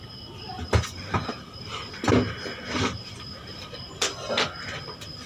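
Light knocks and taps, about seven of them spread unevenly across the time, of framed photos being handled and set against a shelf.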